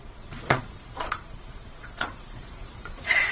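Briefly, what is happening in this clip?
Handling noise: a few scattered light clicks and knocks.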